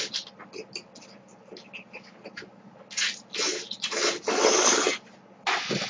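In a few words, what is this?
noodle slurping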